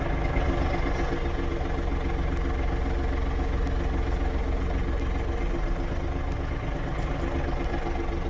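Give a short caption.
Iseki GEAS 29 tractor's diesel engine idling steadily, heard from inside the cab.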